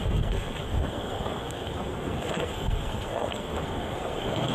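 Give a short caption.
Legs wading through shallow river water.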